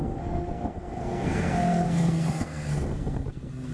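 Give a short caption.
A car on a race circuit running at speed down the straight.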